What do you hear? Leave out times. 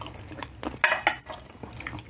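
Eating at a table: forks clinking on plates in scattered short clicks, with wet chewing and mouth sounds of spaghetti and fried chicken being eaten.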